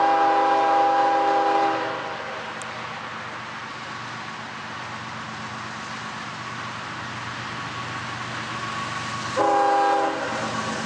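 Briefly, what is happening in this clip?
Norfolk Southern freight train's diesel locomotive horn sounding a chord.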